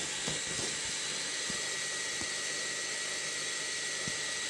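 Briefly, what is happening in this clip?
Steady hiss with a thin high whine from running aquarium equipment, with scattered faint clicks.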